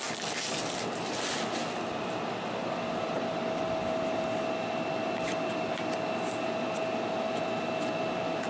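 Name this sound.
card handling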